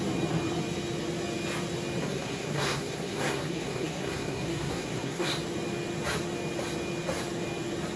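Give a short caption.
Shop vacuum starting up and running steadily, a rush of air over a steady motor hum, sucking up the metal chips left from drilling bolt holes. Sharp clicks sound now and then through the rush.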